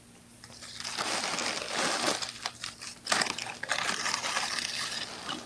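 Ice crunching and crackling as it is broken up: a dense run of crackles that starts about half a second in and dies away near the end.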